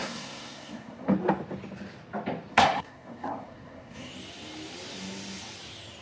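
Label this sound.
woodworking tool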